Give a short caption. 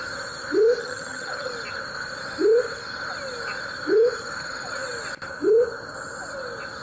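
Male Savage's thin-toed frog (Leptodactylus savagei) giving its advertisement call.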